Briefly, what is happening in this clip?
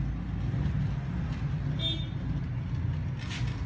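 Metal clinks and scrapes as small steel baking rings of nan khatai dough and a steel bowl are handled, over a steady low background rumble.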